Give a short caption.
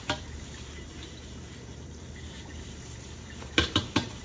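Paper towel wiping the outside of a carbon-steel wok held over a stainless steel sink, with sharp metal clanks as the wok knocks against the sink.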